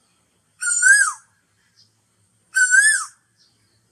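A high whistled call with a wavering pitch, about half a second long, comes twice, roughly two seconds apart. The two calls sound alike.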